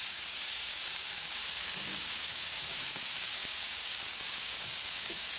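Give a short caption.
Chopped carrots, sweet potatoes, broccoli and maple sausage links sizzling steadily on a hot gas flat-top griddle.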